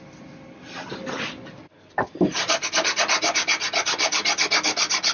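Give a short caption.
A new wooden piece being shaped by hand with a file and sandpaper.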